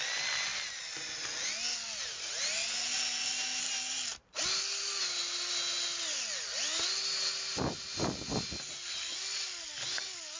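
DeWalt cordless drill spinning a flat nylon drill brush that scrubs a soapy wheel: the motor whine rises and falls with the trigger over the hiss of wet bristles on the rim. The drill stops briefly about four seconds in, then spins up again.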